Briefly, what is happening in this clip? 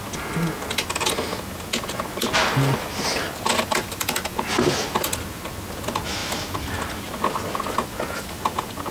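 Handling noise from wiring a GFCI receptacle: irregular clicks, taps and small rattles of copper wires and the plastic receptacle body being worked by hand.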